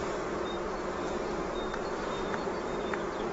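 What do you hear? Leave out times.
Honeybees buzzing at the hive entrance, a steady faint hum of foragers flying in and out.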